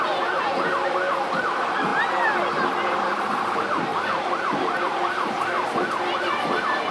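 Emergency vehicle siren in a fast yelp, rising and falling about three times a second. Near the end it changes to a slow rising wail.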